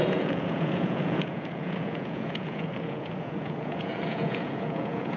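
O-scale three-rail model freight cars, refrigerator cars and a caboose, rolling past on metal track: a steady rolling rumble of the wheels with scattered light clicks, easing off a little about a second in.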